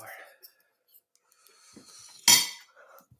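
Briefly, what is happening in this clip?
Metal spoons and forks clinking and scraping against ceramic bowls and plates as food is served and eaten.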